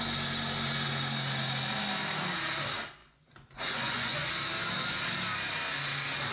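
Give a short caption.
Cordless circular saw cutting through a kitchen countertop, its motor running steadily under load.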